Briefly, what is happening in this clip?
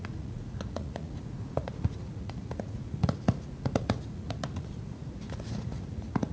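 Fingernails and fingertips tapping and scratching on a small cardboard Tampax Compak box as it is turned over in the hands.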